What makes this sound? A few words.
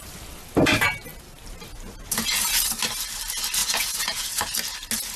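washing seeds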